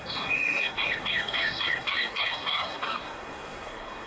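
A small bird singing faintly: a short whistled note, then a quick run of repeated chirping notes, about five a second, stopping after about three seconds.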